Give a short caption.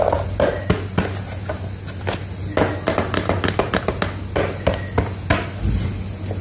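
Hands handling a hard plastic toy handbag: irregular sharp clicks and taps of plastic, with light rustling between them.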